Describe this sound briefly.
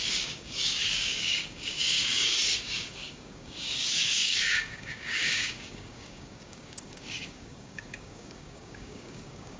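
Rubbing and scraping from a cotton-gloved hand handling and moving a panel-mounted joystick with a rubber bellows boot. There is a single click early on.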